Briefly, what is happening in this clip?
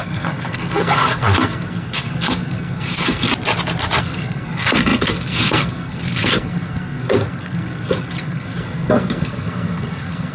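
Kitchen knife cutting through a head of cabbage on a wooden cutting board.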